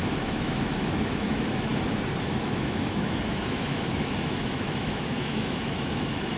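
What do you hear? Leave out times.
R160 subway car running in a tunnel, heard from inside the car: a loud, steady rumble of wheels on rail with a low hum running through it.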